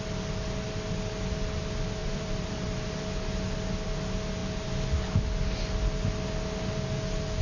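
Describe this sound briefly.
Room tone: a steady hiss under a steady electrical hum of a few tones.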